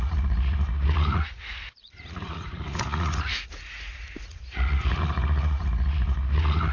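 A deep animal roar, repeated in long roars about two seconds each, with a softer one between two loud ones. It cuts off sharply shortly before the end.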